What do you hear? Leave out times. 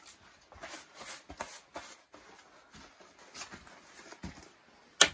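Scattered handling noises: rustling of canvas and clothing, footsteps and a few knocks.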